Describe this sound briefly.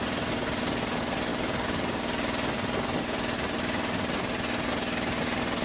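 Boat engine of a Moken kabang houseboat running steadily, heard on board under the boat's roof.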